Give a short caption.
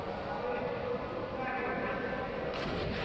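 Several divers splashing into the pool one after another, each a sudden loud entry that dies away slowly in a large tiled indoor pool hall.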